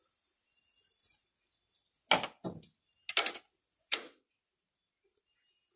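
A handful of short, sharp metallic clicks and knocks in quick succession, starting about two seconds in: hand tools working against the metal head parts of a multi-head embroidery machine while a bolt is being locked down.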